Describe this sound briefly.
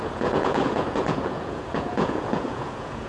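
Aerial fireworks shells bursting.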